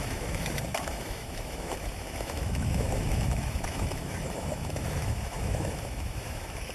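Mountain bike rolling along a dirt singletrack: a steady low rumble of tyres over the trail and wind buffeting the camera microphone, with one brief sharp sound about a second in.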